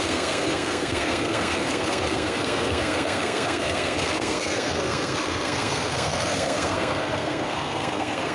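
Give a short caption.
Pumped water gushing from the outlet pipe of a 15 hp submersible pump and splashing into a pool of water in a concrete tank, a steady rushing.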